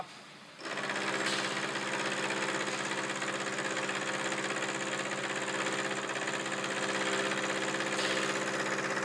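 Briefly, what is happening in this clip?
Vertical milling machine's end mill face-milling a metal workpiece held in a vise, each pass 1 mm deeper: a loud, steady cutting sound with a hum of several steady tones.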